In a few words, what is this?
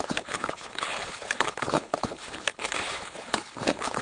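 crackling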